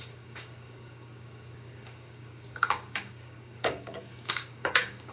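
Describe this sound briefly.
Skincare bottles and containers clicking and knocking against a bathroom countertop as they are picked up and set down.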